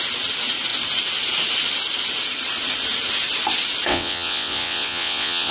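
Diced bacon sizzling steadily in hot oil in a saucepan, with a few light knocks of a spatula against the pan near the end.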